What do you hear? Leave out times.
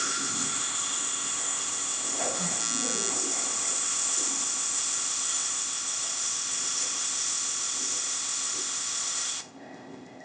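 Coil tattoo machine buzzing steadily as its needle works into the skin of a forearm.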